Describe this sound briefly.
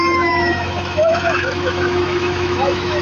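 Farm tractor's diesel engine running steadily as it tows a loaded dirt trolley, holding one steady droning tone.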